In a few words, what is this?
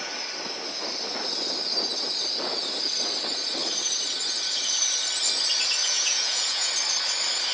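train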